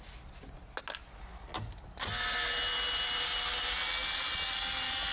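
A few light clicks and knocks of a cordless electric screwdriver's bit being set on a screw. Then its motor runs with a steady whine for about three seconds, backing out a trim screw, and stops shortly before the end.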